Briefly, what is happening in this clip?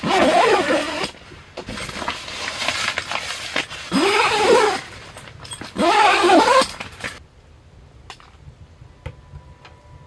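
Rustling and scraping of tent fabric as the roof window is handled.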